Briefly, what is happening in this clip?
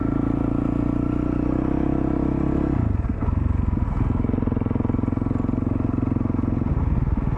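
450cc single-cylinder four-stroke dirt bike engine running under way.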